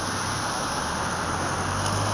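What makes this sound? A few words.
sea waves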